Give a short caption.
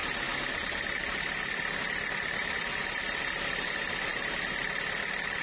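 Homemade band sawmill running, its band blade cutting through a large block of teak wood: a steady, even sawing noise with a high whine held over it.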